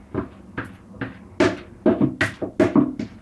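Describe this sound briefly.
A spatula tapping and scraping against the side of a mixing bowl as cake batter is scraped out into a cupcake tin.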